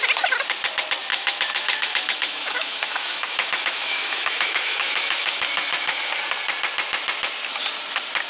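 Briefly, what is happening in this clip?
Hand hammer striking red-hot leaf-spring steel on a steel anvil.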